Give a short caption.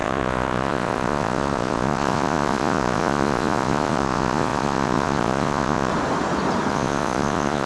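Steady rush of flowing river water.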